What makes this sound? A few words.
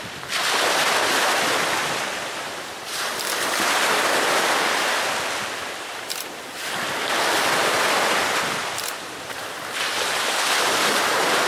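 sea waves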